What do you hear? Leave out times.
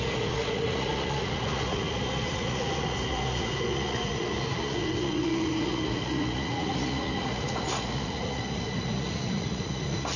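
Subway train heard from inside the carriage, running and slowing into a station.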